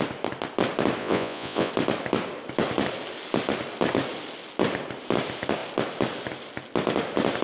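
Fireworks going off: a rapid, irregular string of bangs over a continuous crackle.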